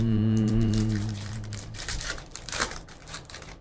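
Foil card pack wrappers crinkling and tearing as packs are ripped open. A steady low hum runs under it for about the first two seconds.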